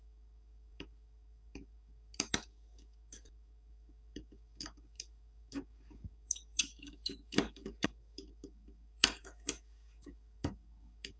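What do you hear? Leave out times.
Irregular light clicks and taps of small hand tools, a plastic pry tool and a small screwdriver, working on the opened Tecno Phantom X2 Pro smartphone's internals at its flex-cable connectors and sub-board.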